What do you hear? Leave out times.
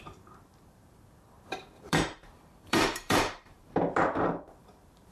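Claw hammer blows on the Simplex push-button lock of a steel pistol box, some two dozen sharp metallic strikes in irregular groups with short pauses. The blows are knocking the lock's unreinforced combination chamber through the lid.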